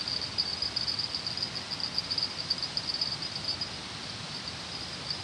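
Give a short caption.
An insect's high, rapidly pulsing trill over a steady outdoor noise bed.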